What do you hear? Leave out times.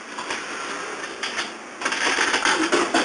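Coins pushed one by one into the slot of an old box-lunch vending machine, clinking and clicking through its coin mechanism.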